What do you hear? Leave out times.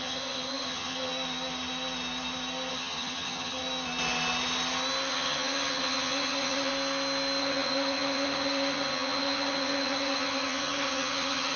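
Cordless drill held in a vise running steadily, spinning a wire wheel brush against a rusty ratchet screwdriver's spiral shaft and small steel parts to strip the rust.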